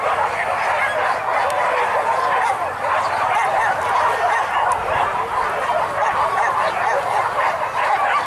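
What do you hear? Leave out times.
A pack of boar-hunting dogs barking and yelping together, many voices overlapping in one continuous chorus.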